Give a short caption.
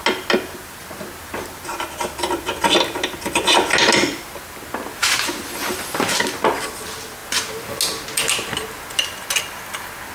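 Bench vise being worked by its handle to compress and reset a motorcycle cam chain tensioner: scattered metal clicks and knocks.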